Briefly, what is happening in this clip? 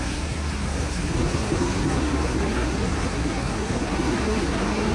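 WashTec SoftCare2 Pro gantry car wash running, a steady rushing noise with a low rumble underneath.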